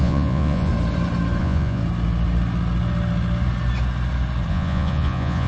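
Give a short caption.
Small crawler bulldozer's diesel engine running steadily under load as it pushes red soil.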